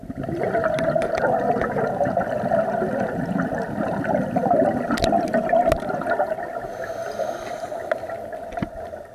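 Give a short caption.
Scuba diver's exhaled breath bubbling out of the regulator, heard muffled from an underwater camera.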